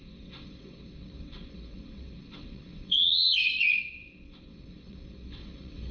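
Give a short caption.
Orange-headed thrush singing.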